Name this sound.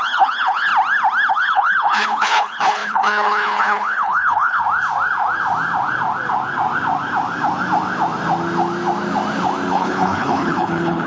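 fire truck siren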